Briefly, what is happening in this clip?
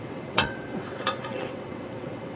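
Scattered sharp metal clinks and knocks as a C-clamp is set and worked on a steel axle truss fitted over a rear axle housing, over a steady background hum.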